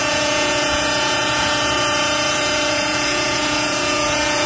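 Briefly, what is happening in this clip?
Vertical hydraulic textile baler's electric motor and hydraulic pump running with a steady tone.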